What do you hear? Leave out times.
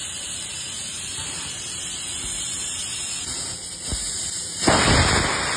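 Tyre retreading mould press venting with a loud, steady hiss.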